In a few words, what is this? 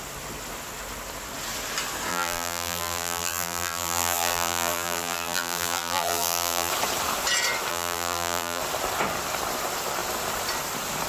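frying food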